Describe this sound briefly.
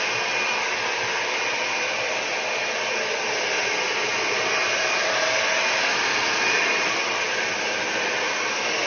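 Handheld hair dryer blowing steadily as it dries a wet puppy's coat.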